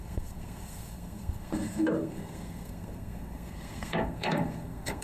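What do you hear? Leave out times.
Irregular metal clanks, clinks and knocks of hand tools and fittings on a steel spreader subframe as it is secured to the sprayer chassis.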